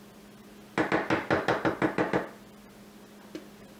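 A quick run of sharp knocks on a hard surface, about nine in a second and a half, followed by a single faint tap near the end.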